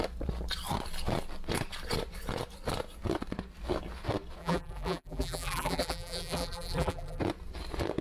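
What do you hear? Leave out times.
A person biting and chewing thin shards of clear ice.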